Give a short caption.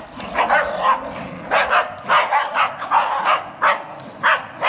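A pack of small terriers, Scottish terriers among them, yapping and barking in quick, overlapping barks that come thick and fast.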